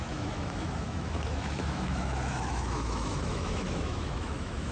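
City traffic on wet streets in the rain: a steady low rumble of engines, with a car's tyres hissing on the wet road as it passes about halfway through.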